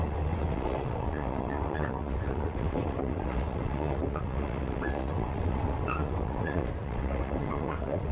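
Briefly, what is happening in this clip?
Electric train running along the line, heard from inside the cab: a steady rumble of the running gear with irregular clicks of the wheels passing over the track.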